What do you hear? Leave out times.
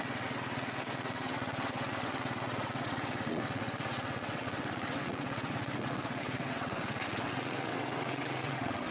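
ATV engine running steadily as the quad rolls along.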